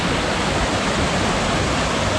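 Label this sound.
stream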